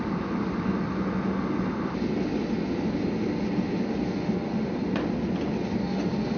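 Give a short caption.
A gas forge burner runs steadily.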